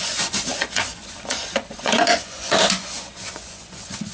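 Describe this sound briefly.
Hands working over an acoustic guitar on a bench: scattered taps, clicks and knocks, irregular and uneven in loudness.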